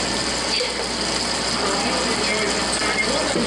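Diced sausage, ham and peppers sizzling steadily in a frying pan on a gas stove, with one sharp click about half a second in.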